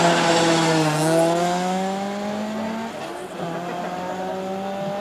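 Toyota Corolla hillclimb racing car's engine pulling away from the start line. The revs dip about a second in and climb, break for an upshift about three seconds in, then climb again as the car gets fainter.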